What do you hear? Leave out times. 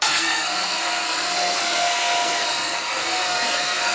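A few sharp clicks.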